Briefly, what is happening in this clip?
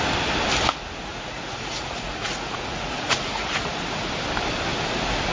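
Footsteps crunching and scuffing on dry leaves and rocks, a handful of separate steps, over a steady hiss.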